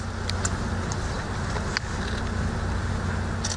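Steady low outdoor background rumble with a few faint clicks scattered through it.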